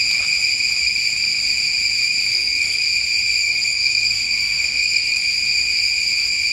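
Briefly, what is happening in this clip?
Insects singing in a steady, shrill high-pitched drone that holds one pitch without a break, with a few faint taps and crackles from a stick stirring campfire embers.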